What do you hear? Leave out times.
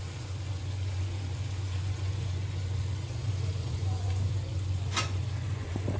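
Chicken curry sizzling in a metal kadai over a steady low hum.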